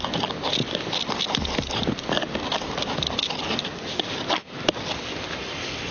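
Knife cutting raw steak into cubes on a log, a run of irregular knocks and taps of the blade against the wood, broken by a short dip about four and a half seconds in.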